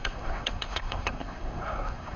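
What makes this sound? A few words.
clicks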